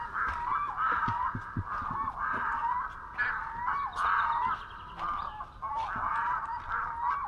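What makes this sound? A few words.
waterbird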